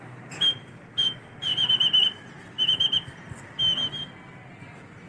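Five shrill whistle blasts from a pigeon keeper signalling his circling flock. The first two are short, and the later three are longer and trilled.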